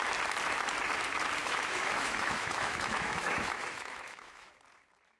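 Audience applauding, a dense patter of clapping in a hall, fading out about three and a half seconds in.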